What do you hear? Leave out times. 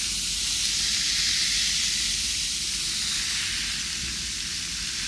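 Soapy foam being wiped with a wad of cloth close to the microphone.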